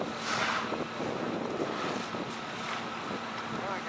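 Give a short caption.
A fire truck's diesel engine running steadily at the fireground, a low hum.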